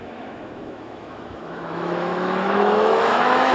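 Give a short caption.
Audi TT RS Roadster's turbocharged five-cylinder engine with sports exhaust, accelerating hard past the camera.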